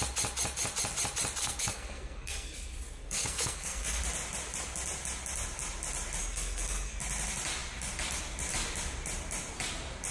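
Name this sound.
airsoft gun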